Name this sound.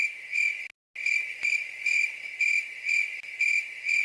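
insect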